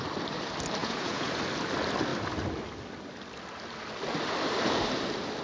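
Sea waves washing against a rocky shore, swelling twice.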